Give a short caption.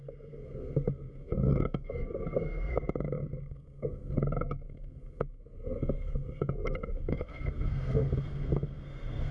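Wind rushing and buffeting over the microphone in flight beneath a paraglider wing, a steady low rumble.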